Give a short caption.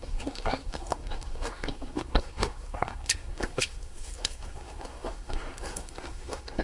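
Close-miked eating.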